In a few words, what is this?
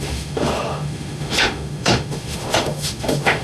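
handling noise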